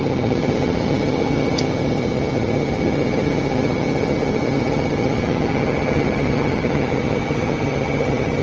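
Steady engine hum running evenly throughout, with one sharp click about one and a half seconds in.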